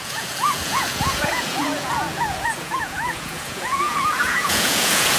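Surf breaking on a sandy beach, the wash growing louder near the end, with a run of short, high, rising-and-falling squeaky calls, about two or three a second.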